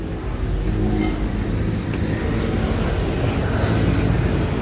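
A motor vehicle's engine running: a steady low rumble with a faint, shifting hum above it.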